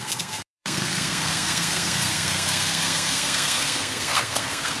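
Steady low motor-vehicle engine rumble with road noise, strongest from about one to four seconds in. The sound drops out completely for a split second just before a second in.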